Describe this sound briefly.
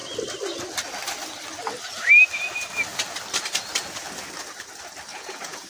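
A flock of domestic pigeons cooing continually.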